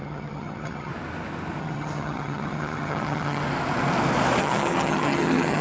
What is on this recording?
Soundscapes > Urban
What: Car passing by sound Where: in Hervanta, Tampere on a cloudy day Recording device: samsung s24 ultra Purpose: School project